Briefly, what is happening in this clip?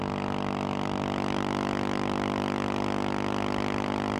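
Husqvarna 701 Supermoto's single-cylinder engine, fitted with a Wings aftermarket exhaust, running at a steady highway cruising speed, with wind and road noise from riding at speed.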